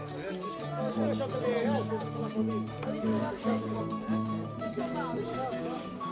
jantar em Trás-os-Montes
Portugal, 27 August 2010